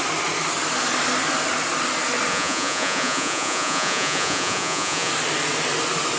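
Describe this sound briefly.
Miele Cat & Dog canister vacuum cleaner running steadily as it sucks over a hard wooden floor.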